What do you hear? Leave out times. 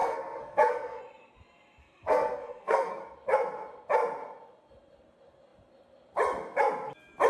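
Labrador retriever barking repeatedly at a moving toy gear train: about fifteen sharp barks in bunches of two to four, with short pauses between.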